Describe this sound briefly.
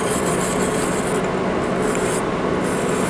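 DC TIG welding arc on thin aluminum under helium shielding gas: a steady hissing buzz with a thin high whine.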